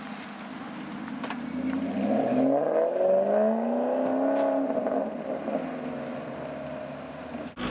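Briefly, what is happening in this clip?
Maserati GranTurismo MC Stradale's V8 accelerating away.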